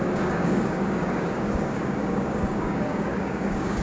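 Steady, even background hiss with a low hum, no voice.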